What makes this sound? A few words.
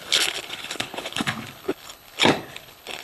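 goose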